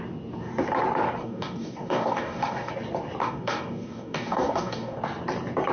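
A spoon stirring a creamy dressing in a glass measuring cup, clinking and scraping against the glass in an irregular run of light clicks.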